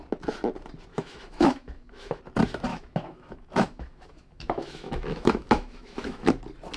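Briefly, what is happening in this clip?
Small hobby knife cutting the packing tape along a cardboard shipping box's seam. Irregular scraping, slicing strokes and sharp clicks, with cardboard rubbing as the flaps are worked open.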